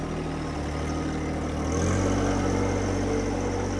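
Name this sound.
tractor engine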